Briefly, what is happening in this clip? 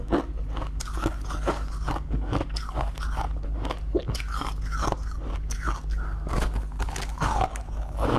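Biting and chewing chunks off a block of frozen blue crushed ice: a quick, irregular series of crisp crunches that goes on without a break.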